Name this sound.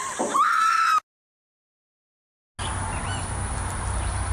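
scream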